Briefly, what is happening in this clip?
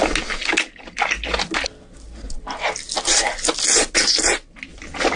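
Close-miked eating of king crab meat: wet chewing and smacking, with irregular crackling and tearing as the crab is pulled apart by gloved hands.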